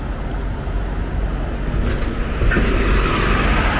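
City street traffic, a steady low rumble, with a transit bus close by growing louder about two-thirds of the way through as its engine and tyre noise swell.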